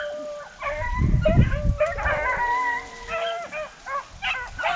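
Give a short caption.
A pack of beagles baying and yipping, many dogs' voices overlapping continuously.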